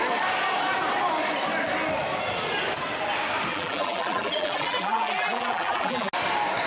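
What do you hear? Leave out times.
A basketball being dribbled on a hardwood gym floor during play, over the chatter and calls of players and spectators in a large, echoing gym.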